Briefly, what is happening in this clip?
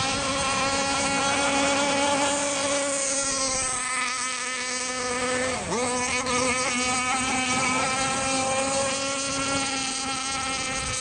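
Two-stroke Zenoah gas engine of a radio-controlled mono hull racing boat running at speed, its high buzzing note wavering in pitch as the boat passes and turns.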